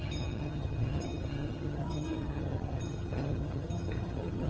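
Steam-hauled Disneyland Railroad train running, heard from an open passenger car: a steady low rumble with regular knocks about once a second. A faint wheel squeal slides down in pitch about two seconds in.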